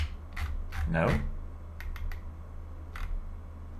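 Scattered sharp clicks of a computer mouse, with a quick run of three about halfway through, over a steady low hum.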